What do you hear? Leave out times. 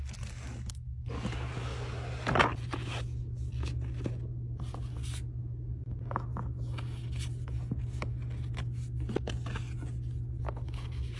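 Hands packing enamel pin orders: plastic bags and a bubble mailer rustling and crinkling, packaging tearing, and a plastic organizer box's latch clicking sharply, over a steady low hum.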